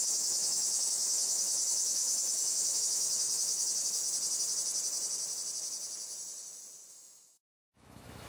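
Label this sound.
insects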